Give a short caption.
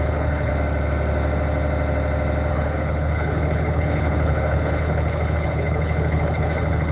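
Fiatagri 100-90 tractor's diesel engine running steadily under a loaded front loader, with a steady whine over the engine note.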